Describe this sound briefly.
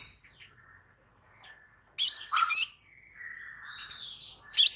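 Crimson sunbird singing.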